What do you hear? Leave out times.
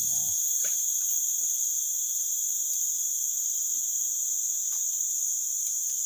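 Steady, high-pitched chorus of tropical forest insects, several pitches sounding at once without a break.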